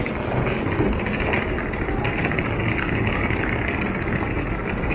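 Steady urban street ambience: a constant wash of traffic and crowd noise, with faint scattered clicks throughout.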